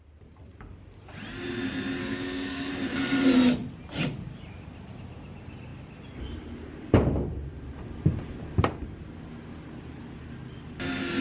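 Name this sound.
cordless drill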